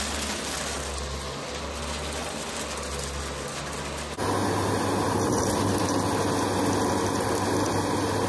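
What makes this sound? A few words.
vacuum cleaner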